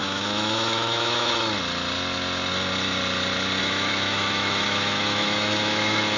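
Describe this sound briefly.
Small two-stroke bicycle motor-kit engine being bump-started by pedaling, its rear wheel on a stand trainer.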